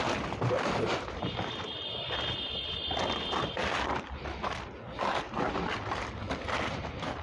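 Footsteps crunching over dry fallen leaves, irregular crackles and rustles as someone walks along the log piles. A thin high tone with several close pitches sounds for about two seconds near the start.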